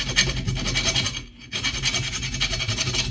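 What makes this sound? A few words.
file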